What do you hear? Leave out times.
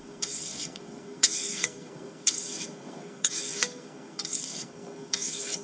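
Fillet knife blade being drawn across a small handheld sharpening stone.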